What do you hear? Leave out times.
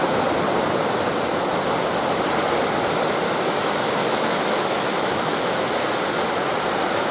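Steady sea surf breaking and washing on the beach.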